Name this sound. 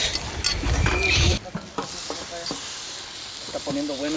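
wind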